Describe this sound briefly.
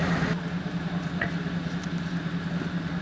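Steady low hum of an idling engine.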